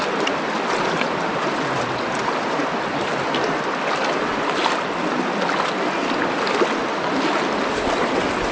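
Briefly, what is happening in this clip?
Shallow river water rushing steadily over stones, with small sharp splashes scattered all through it.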